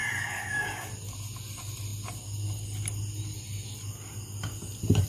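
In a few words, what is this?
rooster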